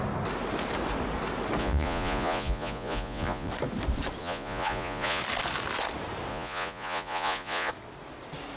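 A coconut being husked on a sharpened stake: an irregular run of sharp cracks and tearing as the fibrous husk is pried apart. It stops about seven and a half seconds in.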